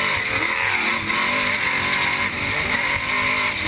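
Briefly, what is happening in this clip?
Off-road race truck heard from inside the cab at speed: the engine revving up and down under a heavy roar of wind, tyre and chassis noise.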